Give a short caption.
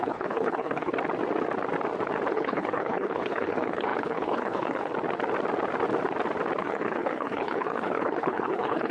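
Arno Xtreme Force Breeze VB40 40 cm fan running steadily on its medium speed, its airflow rushing over the microphone held close to the grille.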